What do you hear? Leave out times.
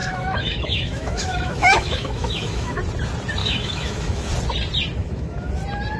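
Hens clucking and birds chirping in a mixed backyard flock of chickens, ducks and pigeons feeding at scattered grain, with many short high calls and a few rising ones.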